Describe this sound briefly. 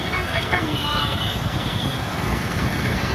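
Steady low rumble of street traffic and vehicle engines, with scattered faint voices of people talking.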